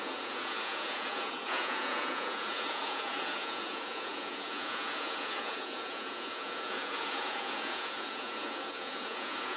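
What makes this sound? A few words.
factory machinery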